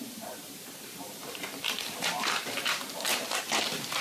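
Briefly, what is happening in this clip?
Prairie dog scrambling inside a clear, wire-ribbed plastic hose.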